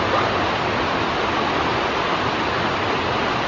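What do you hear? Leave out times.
A steady, even rushing hiss at a constant level, with no distinct events standing out.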